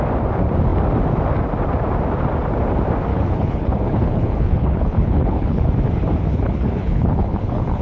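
Steady wind noise on the microphone from a moving car, mixed with the car's road and engine noise, unchanging throughout.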